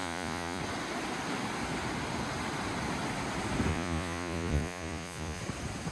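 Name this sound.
rapids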